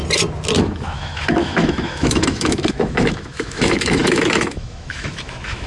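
Footsteps and handling noise: irregular clicks, knocks and rustles over a low wind rumble on the microphone, quieter for a moment near the end.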